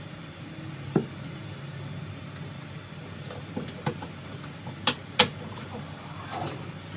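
Steady low hum with a handful of sharp knocks and clicks. One comes about half a second in, a few more come near the middle, the two loudest are close together past the middle, and a softer rustle follows near the end.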